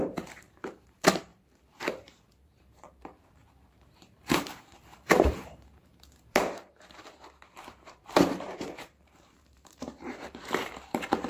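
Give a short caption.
Plastic courier mailer being torn open by hand: irregular rasps of tearing and crinkling plastic.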